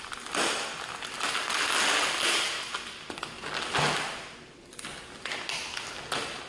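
Plastic packaging bag crinkling and rustling as it is handled and opened, with scattered small clicks; it goes quiet for a moment about four and a half seconds in.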